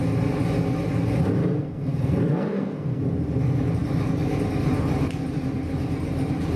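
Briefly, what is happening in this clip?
Ford 408 Windsor stroker V8 with a hydraulic roller cam and Holley carburettor idling steadily on an engine dyno at about 650 rpm.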